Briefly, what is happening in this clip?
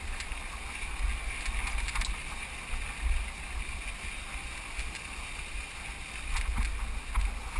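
Mountain bike ridden along a dirt singletrack trail, heard from the rider's camera: wind rumbles on the microphone while the bike rolls and rattles over the rough ground.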